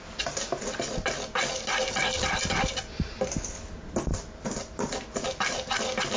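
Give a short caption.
A whisk beating flour into a thick egg-and-sugar batter in a mixing bowl: a quick, irregular run of clinks and scrapes against the bowl.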